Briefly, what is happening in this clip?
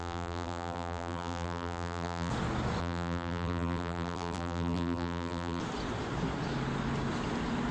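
Steady hum of road traffic with low engine drones shifting in pitch.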